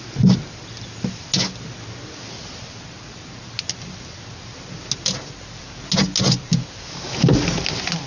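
A red fox's paws and claws knocking and tapping on a car's windscreen and bonnet, heard from inside the car: irregular short thumps and clicks, more of them in the second half.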